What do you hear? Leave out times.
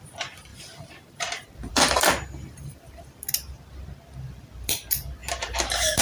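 Hands handling a knitted garment.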